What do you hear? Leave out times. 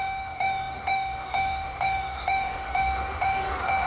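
Electric commuter train sounds a short horn blast.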